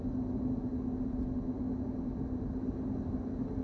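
Steady low rumble of a car heard from inside the cabin, with one constant hum held at the same pitch throughout.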